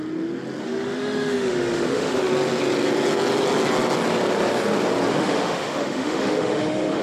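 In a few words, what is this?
race cars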